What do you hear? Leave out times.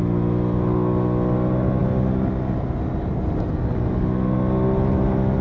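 Onboard sound of an Aprilia Tuono 660's parallel-twin engine under way. Its pitch climbs under throttle and falls away several times as the bike rolls off and pulls again.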